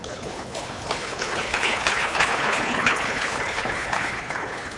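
Audience applauding, a dense patter of many hands clapping that swells over the first couple of seconds and then dies away near the end.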